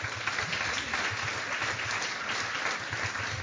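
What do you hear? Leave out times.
Audience applauding.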